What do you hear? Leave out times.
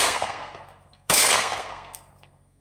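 Walther PPS M2 9mm pistol being fired.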